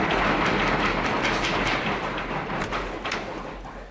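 Audience applause, a dense patter of many hands, fading out near the end.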